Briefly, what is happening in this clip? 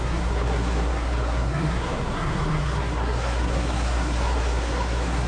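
Passenger ferry under way: a steady low hum from the engines under the rush of the churning wake, with wind on the microphone.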